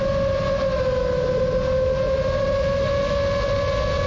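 FPV drone's motors and propellers whining at a steady pitch that dips slightly and then rises back, over a low rushing rumble.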